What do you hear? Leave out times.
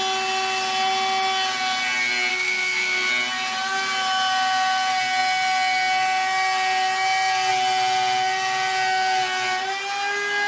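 Ridgid trim router running at reduced speed, its bit cutting a juice groove into a wooden cutting board.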